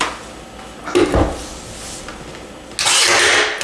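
Nail gun driving nails into a wooden batten: a few sharp shots, the loudest about a second in, then a louder burst of hissing noise lasting most of a second near the end.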